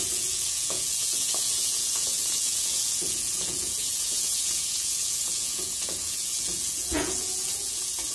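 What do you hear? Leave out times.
Sliced onion and green chile sizzling as they fry in a hot pot, stirred with a wooden spatula that clicks against the pot a few times.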